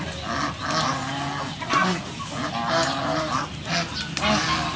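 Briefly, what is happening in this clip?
Domestic geese honking over and over, the calls overlapping from several birds.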